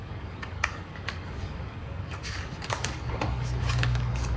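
Soft scattered clicks and light rustles of a picture book's pages being handled and turned.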